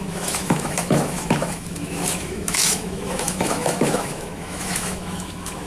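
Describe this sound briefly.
A spoon stirring and folding thick, grainy idli batter in a plastic bowl.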